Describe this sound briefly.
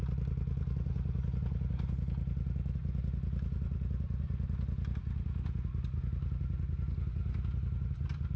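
Side-by-side UTV engine running steadily, with a few knocks and rattles from the vehicle as it goes over rough ground.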